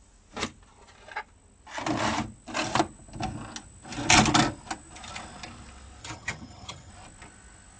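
VHS cassette pushed into a Panasonic NV-HD675 VCR and drawn in by its front-loading mechanism: a click, then clunks and bursts of motor whirring, loudest about halfway through. After that the deck runs with a faint steady hum.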